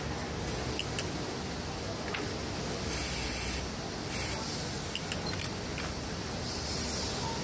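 Steady machine hum and hiss of a garment workshop, with a few light clicks and short bursts of hiss about three seconds in and again near the end.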